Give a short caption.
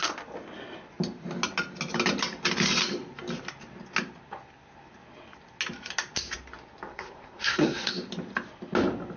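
Steel parts of an Ingram MAC-10 submachine gun being handled and fitted together during reassembly: a run of irregular metallic clicks, knocks and short scrapes as the bolt and upper receiver are worked and set onto the lower receiver.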